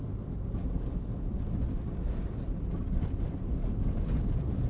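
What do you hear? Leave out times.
Cabin noise of a moving car picked up by the dashcam: a steady low engine and tyre rumble.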